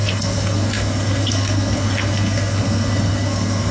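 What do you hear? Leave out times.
Dried squid and dried fish frying in a non-stick pan, with scattered small crackles and pops of hot oil over a steady low hum.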